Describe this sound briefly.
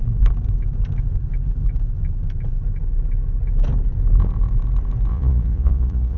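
Car driving at road speed, heard from inside the cabin: a steady rumble of engine and tyres.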